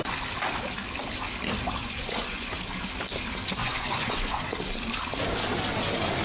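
Rainwater dripping and trickling, with scattered sharp taps.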